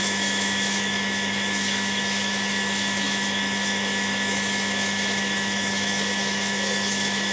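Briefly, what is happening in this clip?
Water from a garden hose spraying and splashing onto a soaked rug, over a steady high-pitched machine whine that holds several fixed tones.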